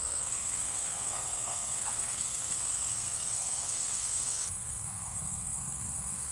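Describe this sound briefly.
Chorus of summer insects singing in a steady high shrill, its pitch and texture changing abruptly a few times.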